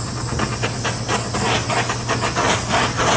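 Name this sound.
torch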